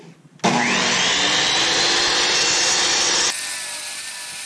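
Table saw switched on, its motor spinning up with a rising whine, then running loud as it rips a pine board. About three and a half seconds in the sound drops abruptly to a quieter, steadier run.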